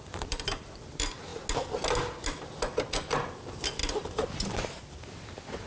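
Irregular light clicks and taps of the net shelf's rods being fitted into the camping table's aluminium frame. They are thickest about two seconds in and die away about five seconds in.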